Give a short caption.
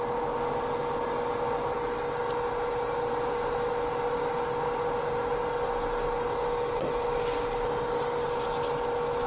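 Hot-air rework station blowing on a BGA flash memory chip to melt its solder for removal.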